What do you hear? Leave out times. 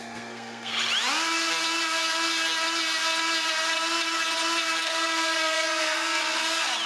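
DeWalt 20V cordless die grinder running at high speed with a carbide burr hollowing a spoon bowl in dry apple wood. The motor whine sags in pitch as the burr bites into the wood and recovers as it eases off.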